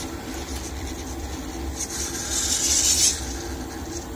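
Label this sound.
pen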